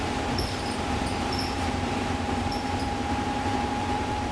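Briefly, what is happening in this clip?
Optare Solo M950 bus heard from inside while driving: its Cummins ISBe diesel engine and road rumble run steadily.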